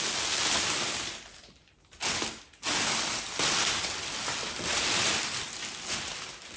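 Plastic wrapping film crinkling and rustling as it is pulled off an electric scooter. It comes in irregular swells, with two short pauses about two and three seconds in, and tails off near the end.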